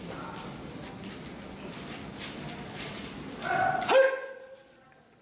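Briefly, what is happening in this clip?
Indistinct voices in a large hall.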